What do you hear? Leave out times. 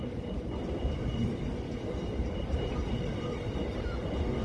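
Container freight train wagons rolling past close by: a loud, steady rumble of steel wheels on the rails with scattered clacks.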